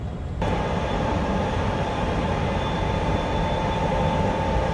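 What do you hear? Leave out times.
Steady low rumble of ship machinery alongside a pier.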